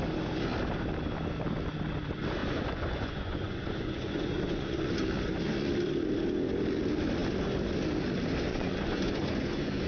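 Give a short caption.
Motorcycle engine running under way. Its pitch rises and drops back again and again as it accelerates and shifts through the gears.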